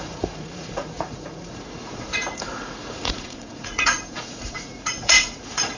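Steel meat hook clinking and scraping as it is worked through the neck of a roe deer carcass, in a string of small scattered metal clicks. A sharper, louder metal clank comes about four and a half seconds in as the hooked carcass goes up onto a stainless steel hanging rail.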